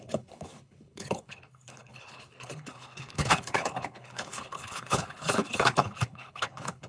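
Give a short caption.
A plastic lightstick and its cardboard box being handled: scattered clicks and knocks of the plastic globe and handle.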